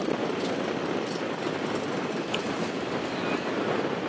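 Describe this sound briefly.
Pop-top safari vehicle driving: a steady rumble of engine and tyres on the road, with rattling of the vehicle body and wind on the microphone.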